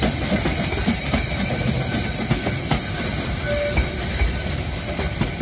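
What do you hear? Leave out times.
Narrow-gauge 2-10-2 tank steam locomotive 99 7241-5 working with its train.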